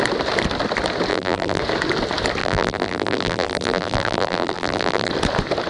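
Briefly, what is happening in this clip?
Heavy rain falling hard on a lake and a kayak, a dense steady hiss with many sharp, close drop hits.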